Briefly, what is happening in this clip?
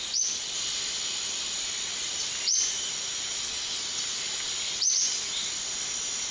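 Steady high-pitched insect drone.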